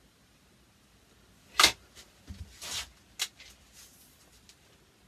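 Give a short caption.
Webley VMX .22 break-barrel spring air rifle being handled and readied between shots.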